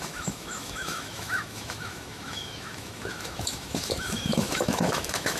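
Horse's hooves thudding on muddy ground, growing louder as the horse comes close, loudest about five seconds in.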